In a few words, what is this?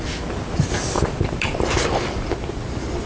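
chewing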